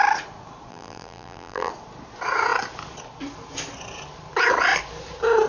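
Domestic cat vocalising: about five short calls spread over a few seconds, the loudest about four and a half seconds in.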